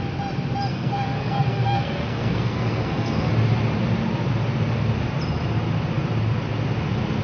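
Twin-engine propeller plane flying overhead: a steady low drone of engines and propellers.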